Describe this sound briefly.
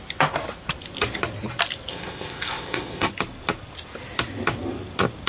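A plastic water bottle being handled, uncapped and drunk from.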